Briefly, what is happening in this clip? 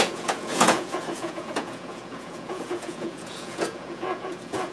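Packing being handled: plastic wrapping rustling and crinkling, with scattered knocks and clunks as parts and the foam insert are moved.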